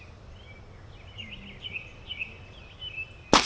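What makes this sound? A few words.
air pistol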